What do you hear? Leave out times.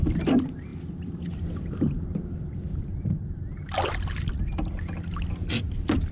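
A small flounder being handled and released over the side of a boat: water splashing and sloshing against the hull, with scattered knocks and clatters on the boat, over a steady low hum.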